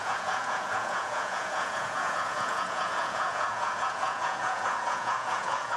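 Model train running along the track: its electric motor running and the wheels rattling on the rails, a steady noise with a regular pulsing rhythm as the locomotive and its coaches pass.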